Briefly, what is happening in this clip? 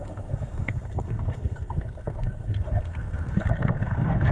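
Water rushing and gurgling around an underwater camera housing, heard as a steady low rumble.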